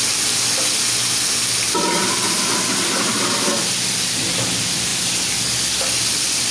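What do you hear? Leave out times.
Meat sizzling steadily in hot fat on a plough-disc griddle over a gas burner.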